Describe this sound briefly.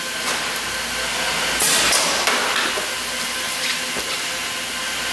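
Cardboard Saf-T-Pak STP-210 infectious-substance shipping box, frozen to −18 °C, dropped 1.2 m from a drop tester onto its impact plate: each drop is a quick cluster of three or four knocks and thuds as it is released, lands and bounces.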